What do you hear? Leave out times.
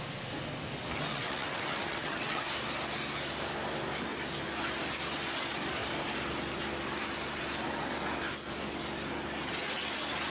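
Water jets from an IBC wash station's spray head blasting the inside of a plastic IBC tote, with the wash pump running.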